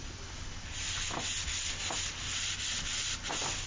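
Dry-erase eraser wiping a whiteboard: a quick series of about nine short rubbing strokes, starting about a second in.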